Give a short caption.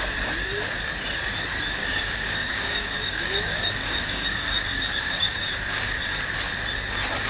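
Night insects trilling steadily in a continuous high-pitched chorus that breaks briefly a few times, with a few faint short rising sounds underneath.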